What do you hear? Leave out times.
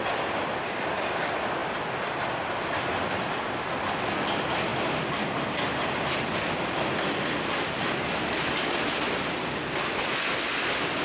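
R62 subway train pulling into a station.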